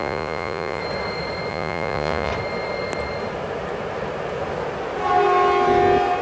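KRL electric commuter train running with a steady rumble. A horn sounds once, for about a second, about five seconds in.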